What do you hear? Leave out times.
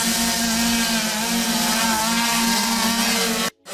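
Multirotor crop-spraying drone's electric rotors whirring in flight, the pitch wavering as the motors adjust.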